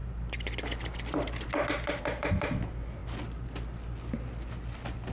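Quick clicking, rustling and clattering as a Bengal cat scrambles at a wicker basket of plastic toys after a wand toy. The sounds are busiest in the first three seconds, with a short high tone mixed in about two seconds in, then a few scattered ticks.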